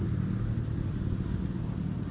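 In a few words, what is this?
vehicle engine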